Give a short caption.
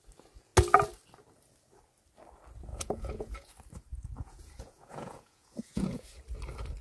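Irregular scraping, crunching and knocking of hand digging in stony soil with a pick, with a few sharp, louder knocks.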